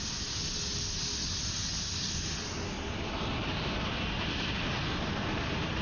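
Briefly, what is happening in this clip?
Steam train running with a steady rumble.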